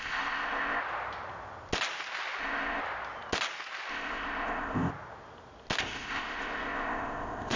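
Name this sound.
rifle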